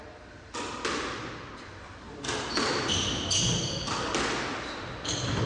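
A squash rally on a wooden-floored glass court: the ball cracks sharply off rackets and walls several times from about half a second in. In the second half these mix with high, short squeaks of players' shoes on the court floor and dull footfalls.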